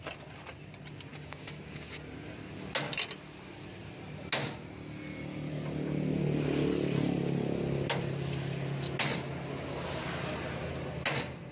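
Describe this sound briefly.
Scattered sharp clinks and knocks of hand tools on metal as the camshaft cap bolts on a Hino 500 truck's cylinder head are worked with a socket wrench and extension.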